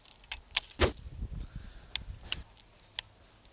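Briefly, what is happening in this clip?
Fishing rods and baitcasting reels being handled: scattered clicks and light knocks of the gear.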